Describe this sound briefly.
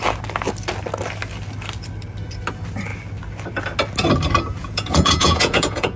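Steel hitch bar of a hitch-mount bike rack being worked into a 2-inch hitch receiver.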